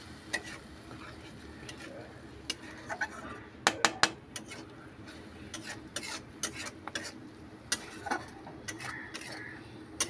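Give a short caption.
Metal spatula scraping and clacking against a steel kadai as onion-tomato masala is stirred and sautéed over a steady sizzle.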